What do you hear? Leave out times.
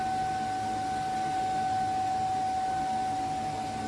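Enamelled flat copper wire production machinery running: a steady mechanical hum with a constant whining tone.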